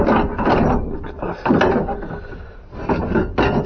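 Metal gas pump nozzles clunking and knocking together as a gloved hand rummages through them, a string of irregular knocks.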